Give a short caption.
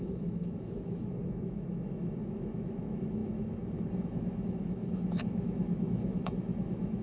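Steady low road and tyre rumble inside a moving car's cabin on a paved road.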